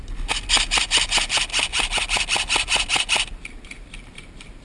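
Airsoft gun firing a rapid string of about twenty shots, roughly seven a second, for about three seconds, then stopping abruptly.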